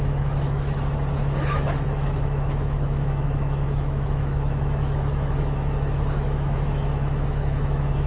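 Alexander Dennis Enviro500 MMC double-decker bus idling at a standstill. It is heard from on board as a steady, even engine hum.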